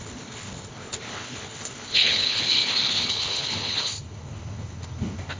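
A metal clink, then a burst of hot-oil sizzling for about two seconds as a batter-coated kembang goyang (rose cookie) mold frys in the pan, stopping suddenly.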